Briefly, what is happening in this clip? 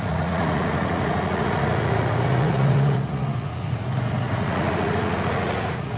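Classic Scania V8 truck's diesel engine, heard from inside the cab, pulling away and accelerating through the gears.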